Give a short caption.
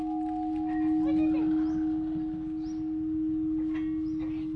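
A large hanging Hindu temple bell (ghanta) is rung by pulling the rope on its clapper.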